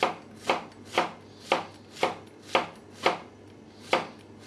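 Chef's knife slicing a courgette into thin rounds on an end-grain wooden chopping board, a steady rhythm of about two cuts a second, each ending in a sharp knock of the blade on the wood, with a brief pause a little after the middle.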